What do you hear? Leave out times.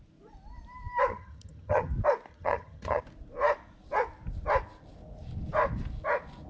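A dog whining briefly.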